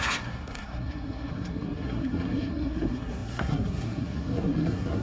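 Steady low background rumble with a few brief rustles and soft knocks, one shortly after the start, one about three and a half seconds in and one near the end.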